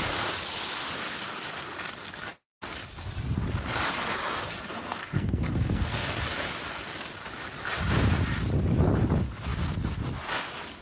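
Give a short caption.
Wind rushing over the microphone and skis hissing and scraping on packed snow during a fast downhill ski run, rising and falling in surges.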